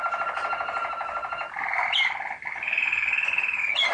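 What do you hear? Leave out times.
Caged canaries singing.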